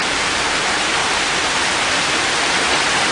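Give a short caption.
Heavy rain falling steadily, a dense even hiss.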